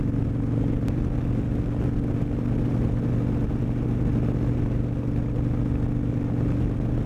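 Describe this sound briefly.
Victory Vegas motorcycle's V-twin engine running at road speed, with wind rushing past.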